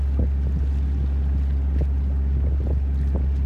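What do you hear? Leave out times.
Sailboat under way in chop: wind buffeting the microphone and water rushing and slapping along the hull and the towed dinghy, over a steady low hum.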